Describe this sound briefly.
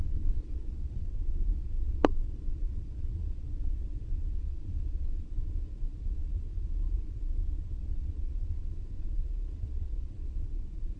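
Steady low rumble inside a Leitner eight-seat gondola cabin riding up the haul rope.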